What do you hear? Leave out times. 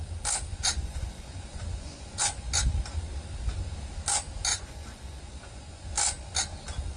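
Wood-Mizer BMS250 bandsaw blade sharpener cycling.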